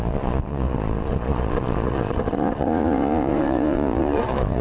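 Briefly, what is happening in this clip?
Motocross bike engine under load, revving up and down again and again as the rider opens and closes the throttle and shifts along a dirt track, heard close up from the rider's seat.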